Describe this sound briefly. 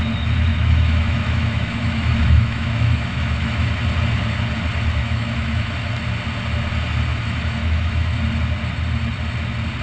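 Car driving at highway speed heard from a camera suction-mounted on its roof: a steady low rumble of wind and engine with a hiss of tyres on wet pavement.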